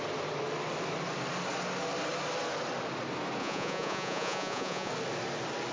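A pack of sportsman dirt late model race cars with V8 engines, racing together at speed. Their engines blend into a steady, loud noise with several overlapping pitches.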